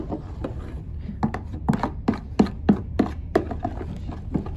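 A metal spoon stirring a thick glue-and-baking-soda slime mixture in a plastic tub, knocking and scraping against the tub's sides in a quick, irregular series of clicks, about three a second.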